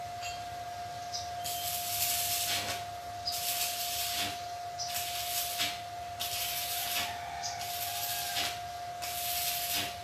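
Electric arc welding on a steel frame: about eight short bursts of crackling hiss, each roughly a second long and starting about one and a half seconds in, as the welder lays a run of short welds.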